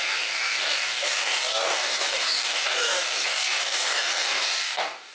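A metal-legged glass coffee table dragged across a hardwood floor: a continuous rough scraping that stops a little before the end.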